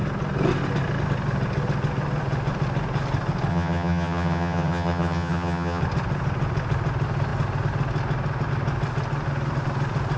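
Yamaha 125ZR's two-stroke single-cylinder engine idling steadily through its stock exhaust, running smooth like a new bike.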